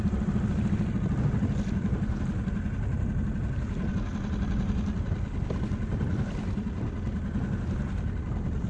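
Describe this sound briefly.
Small outboard motor on an inflatable dinghy running steadily, a constant low hum, with a few light knocks.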